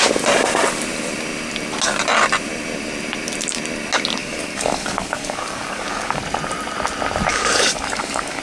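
Pot of soup boiling with a steady bubbling, broken by a few short clicks and knocks.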